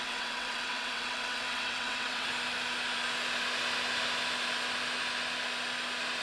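Wagner heat gun running steadily, its fan blowing an even rush of air with a low hum.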